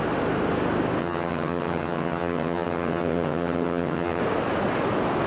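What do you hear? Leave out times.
Steady wind and road rush on a helmet-mounted lavalier mic while riding a Harley-Davidson Iron 883 Sportster at an even cruising speed. The bike's 883 cc air-cooled V-twin runs faint and steady underneath the wind.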